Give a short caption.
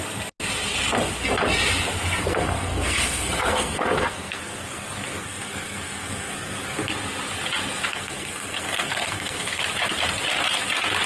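Chopped vegetables sizzling in a hot aluminium pot with a steady hiss. A wooden spatula stirs and scrapes against the pot in spells of quick strokes.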